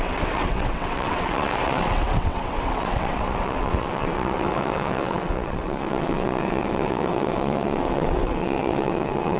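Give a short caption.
Steady jet aircraft noise on an airport apron.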